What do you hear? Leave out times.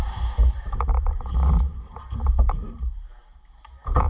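Wind buffeting the microphone of a kart-mounted camera.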